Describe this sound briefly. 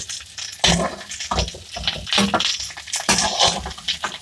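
Metal spatula scraping and knocking against a wok as fried cauliflower florets are scooped out onto a plate, over a low sizzle of oil. The knocks come irregularly.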